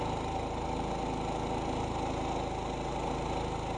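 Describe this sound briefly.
Small wooden motorboat's engine running steadily and loudly.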